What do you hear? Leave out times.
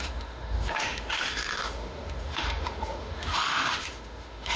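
Thin white tiles clinking, clicking and snapping as they are pried off a slab of old mortar backing by hand. A run of sharp chinks goes on throughout.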